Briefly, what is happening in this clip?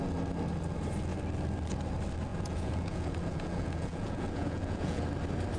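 Tour coach's engine and road noise heard from inside the passenger cabin while the bus drives, a steady low drone.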